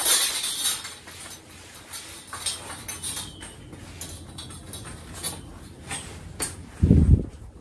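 A thin steel sawmill bandsaw blade being handled and uncoiled with gloved hands: light metallic clinks and scraping as the loops slide against each other, with a brighter rattle about half a second in. A dull thump comes near the end as the blade springs open.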